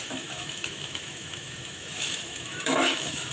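Sliced onions, garlic, green chillies and coconut powder sizzling in oil in a non-stick frying pan as a spatula stirs them, with a few short scrapes of the spatula against the pan. The masala is being fried to a light golden brown.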